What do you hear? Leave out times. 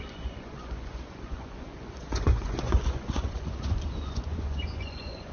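A small horse's hooves striking snow-covered ground as she moves past close by.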